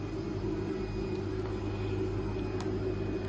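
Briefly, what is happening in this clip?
IECHO PK0705 Plus flatbed cutting machine running while it cuts 5 mm corrugated carton, a steady mechanical hum.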